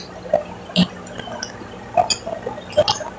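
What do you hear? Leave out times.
Close-up eating sounds: chewing and lip smacks on boiled chicken, with light clinks of a metal spoon on a glass plate.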